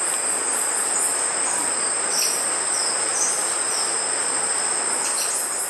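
Forest insects, crickets or cicadas, in a steady high-pitched chorus with quicker repeated chirps above it. The sound fades near the end.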